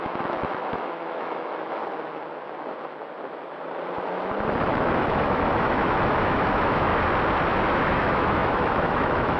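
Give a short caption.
Wind rushing past the onboard camera of a radio-controlled plane in flight, with its motor and propeller running steadily.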